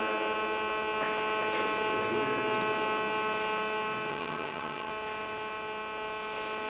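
Steady electrical mains hum in the sound system: a buzz made of many evenly spaced steady tones, easing off slightly after the middle.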